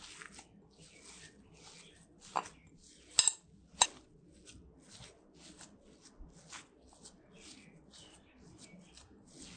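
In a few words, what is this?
food mashing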